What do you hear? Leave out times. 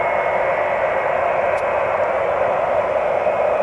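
A Boeing 707's jet engines running at climb power as it departs, a steady deep rumble.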